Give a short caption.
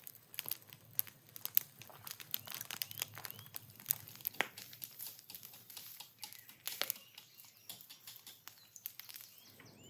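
Burning straw crackling and popping densely as the straw heap smoulders and smokes.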